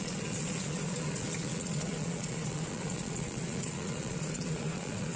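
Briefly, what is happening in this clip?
Battered chicken pieces deep-frying in hot oil: a steady, dense sizzle with constant fine crackling.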